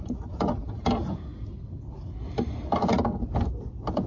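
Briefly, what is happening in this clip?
Irregular clicks, taps and rattles of hands working loose a taillight mounting bolt in a Volvo C30's boot, metal and plastic knocking against the trim.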